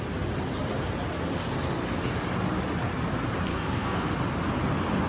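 Steady street ambience, mostly a low rumble of passing traffic.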